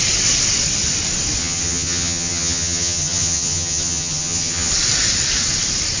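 Beef fillet searing in a very hot frying pan: a steady sizzle that eases a little near the end.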